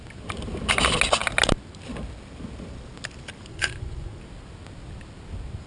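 Handling noise on a kayak as a small fish on the line is dealt with: a brief scuffle about half a second in that ends in two sharp knocks, then a few light clicks.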